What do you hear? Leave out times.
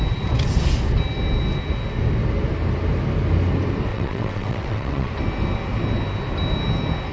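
Low road and engine rumble inside the cabin of a car driving slowly in traffic.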